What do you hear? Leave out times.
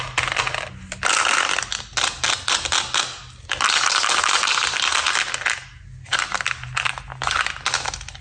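Close-up handling of plastic chewing-gum containers.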